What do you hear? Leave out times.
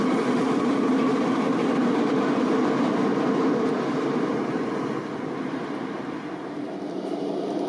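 Hamburg S-Bahn class 472 electric multiple units.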